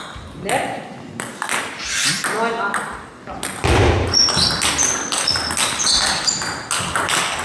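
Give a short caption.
Table tennis rallies: the ball clicks in quick runs off the bats and table.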